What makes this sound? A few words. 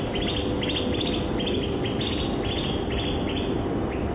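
insect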